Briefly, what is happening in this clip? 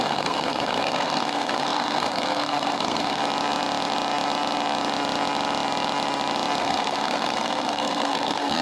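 Two-stroke chainsaw engine running steadily at speed while it powers a popcorn popper mounted on the saw.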